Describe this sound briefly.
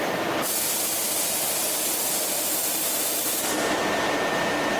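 Guangzhou–Kowloon through train (KTT) passing through the station without stopping: a loud, steady rush of wheels on rail.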